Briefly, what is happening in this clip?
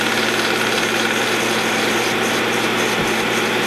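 Movie projector running, very loud and steady, with a constant hum through its mechanical noise.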